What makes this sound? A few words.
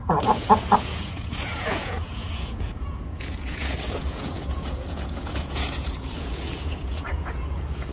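chicken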